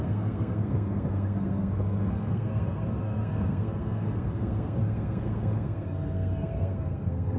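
Bullet 130 SV boat running at speed. Its outboard engine drones steadily under the rush of wind and water.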